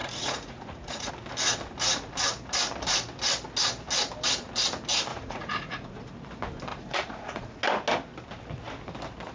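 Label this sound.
ratchet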